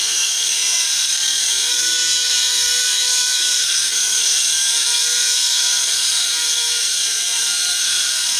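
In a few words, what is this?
RC helicopter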